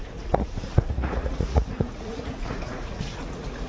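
Handling noise from a handheld camera being carried while walking: a steady rustle on the microphone with several sharp knocks in the first two seconds.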